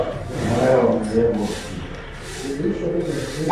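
Indistinct men's voices talking, with a brief sharp sound just before the end.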